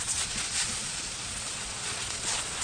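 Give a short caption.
Charcoal embers crackling and meat sizzling as a whole bird roasts on a spit over the coals.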